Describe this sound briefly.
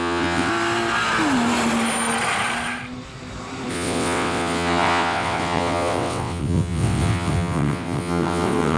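Competition cars driven hard through a tight tyre-marked course, one after another. Their engines rev up and drop back repeatedly through gear changes and lifts, with tyre squeal in the turns.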